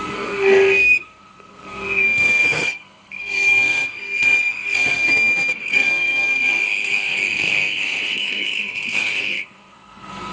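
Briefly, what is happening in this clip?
Hand-held lathe scraping tool squealing against a spinning acrylic knob blank.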